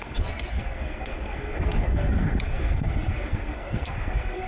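A passing train's noise cuts off abruptly right at the start. Then a small bird gives short, high chirps, about one every two-thirds of a second with a short break midway, over a faint low rumble.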